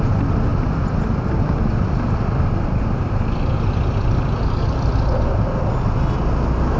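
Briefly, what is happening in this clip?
Motorcycle riding through city traffic: a steady engine hum over a continuous deep road rumble, with other traffic around.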